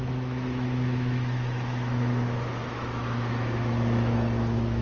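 An engine running at idle: a steady low hum whose pitch shifts slightly about halfway through.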